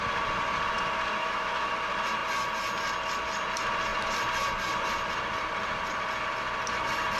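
Metal lathe running with a steady whine from its motor and gearing while an insert tool takes a facing cut across a scrapped steel transmission gear; a faint high crackle joins about two seconds in.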